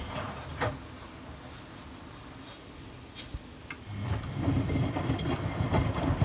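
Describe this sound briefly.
Miele W2241 washing machine drum tumbling wet laundry in water, the churning and sloshing typical of the wash rhythm.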